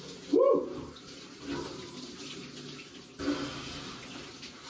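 Handheld shower spraying water onto a man's head and back in a cold shower, a steady rush of water. About half a second in, he lets out a short vocal cry that rises and falls in pitch.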